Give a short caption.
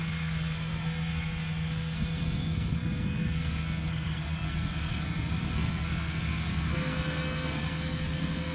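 John Deere 8320R tractor's diesel engine running steadily while pulling a row-crop planter through a field.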